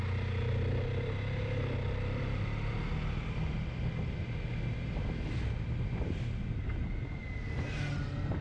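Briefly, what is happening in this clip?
Honda ST1300 Pan European's V4 engine running under way, its pitch shifting up and down with throttle and gears.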